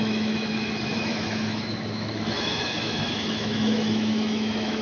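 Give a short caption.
Pipe-production line machinery running steadily: a constant low hum under a loud hissing clatter.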